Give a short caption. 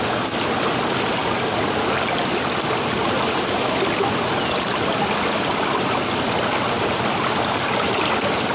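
Water rushing steadily down a concrete-lined irrigation channel, an even, unbroken flow noise.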